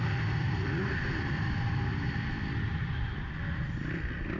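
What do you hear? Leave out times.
Motocross bike engine at race pace, revving up and dropping back over and over as the rider shifts and works the throttle through the track's sections.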